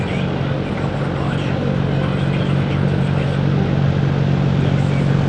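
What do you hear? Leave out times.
Indoor arena room tone: a steady low hum with indistinct voices in the background.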